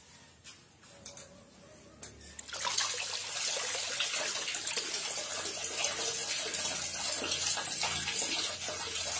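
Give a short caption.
A man urinating into a toilet bowl.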